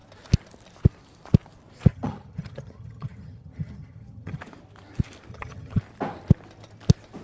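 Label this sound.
footsteps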